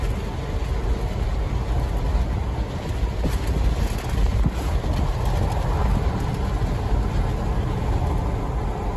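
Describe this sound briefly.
A car driving steadily along a road, its tyre and engine rumble heard from inside the cabin.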